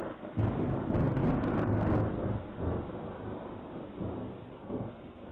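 Thunder: a loud crackling clap about half a second in, followed by a deep rumble that rolls on and slowly fades.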